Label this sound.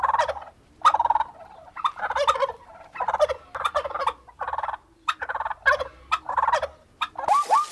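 turkey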